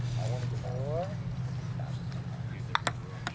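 Table tennis ball ticking off the table and paddles in a rally: four sharp clicks in two quick pairs near the end. Under it there is a steady low hum, and faint voices early on.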